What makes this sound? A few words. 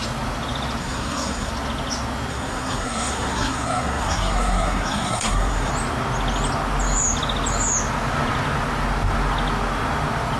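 bird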